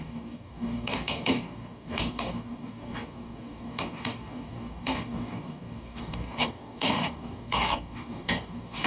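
Metal spoon clinking and tapping against a glass while ice cream is spooned into it: about a dozen light, irregular clicks, loudest about a second in and again about six and a half seconds in.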